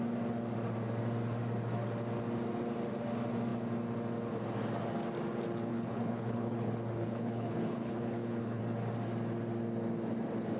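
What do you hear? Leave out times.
Riding lawn mower engine running steadily under way on the lawn, heard from the driver's seat as a loud, even hum that holds one pitch with only slight wavering.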